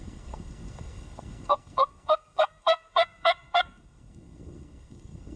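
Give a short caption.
Turkey call sounding hen yelps close by.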